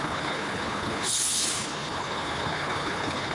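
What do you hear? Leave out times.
Volvo FH12 460 tractor unit's D12D diesel engine idling steadily.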